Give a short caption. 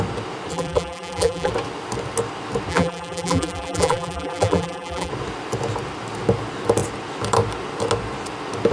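Plastic LEGO-compatible bricks being handled and pressed together.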